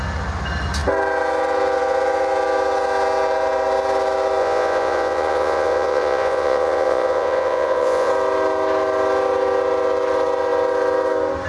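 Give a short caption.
A Norfolk Southern GE ES44DC diesel locomotive's air horn blows the grade-crossing signal.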